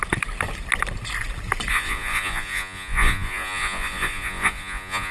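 Kayak paddle blades dipping into and lifting out of the water: an uneven string of small splashes and drips, the sharpest about a second in.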